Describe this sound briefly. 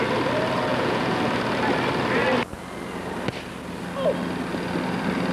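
Outdoor background noise with faint, indistinct voices. The sound breaks off abruptly several times, each break a sudden jump in level.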